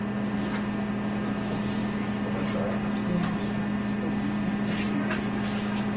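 Steady low electrical or mechanical hum, as from room equipment or ventilation, with a few faint soft clicks.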